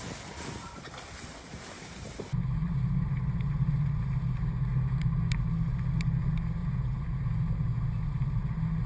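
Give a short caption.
Wind buffeting the microphone over the sound of open-sea water.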